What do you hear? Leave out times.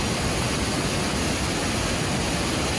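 Loud, steady rush of a large waterfall, a great volume of glacial river water pouring over rock ledges into a canyon.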